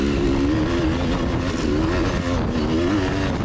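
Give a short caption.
Dirt bike engine heard up close from the bike itself while riding a rough forest trail, its note rising and falling constantly as the throttle is opened and closed.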